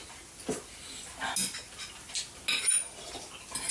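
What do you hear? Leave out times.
Cutlery clinking and scraping against plates and bowls as people eat at a table.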